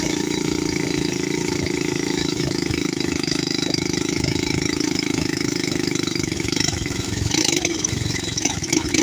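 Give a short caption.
ATV engine running while riding along a rough trail, the revs rising and falling, with knocks and rattles as it goes over bumps.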